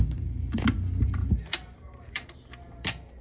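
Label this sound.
turntable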